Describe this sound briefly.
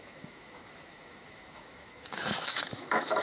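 Hands handling small toys and packaging.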